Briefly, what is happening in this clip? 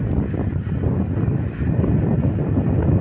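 Wind and road noise from a moving vehicle, a loud, steady rush with wind buffeting the microphone.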